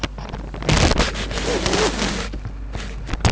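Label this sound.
rustling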